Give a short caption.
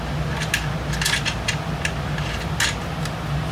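Irregular light clicks and taps of bolts being fitted by hand into a quilting frame's sidearm assembly, metal against metal, as the sidearm is bolted on.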